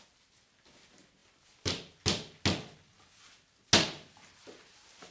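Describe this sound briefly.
Broken slabs of popcorn-ceiling drywall being handled and packed into black plastic bags: plastic rustling.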